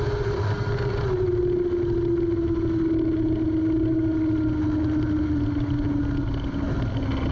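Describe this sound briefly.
Kawasaki ZX-6R 636 inline-four engine running hard on the move, heard from onboard. Its pitch sags and recovers several times as the rider brakes and gets back on the throttle, over heavy wind noise on the microphone.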